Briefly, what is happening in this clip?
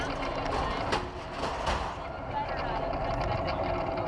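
Steady mechanical hum with a constant tone from a mechanical bull ride's machinery, with voices in the background.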